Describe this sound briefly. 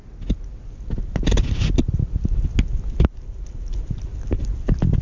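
Kitten eating wet cat food close to the microphone.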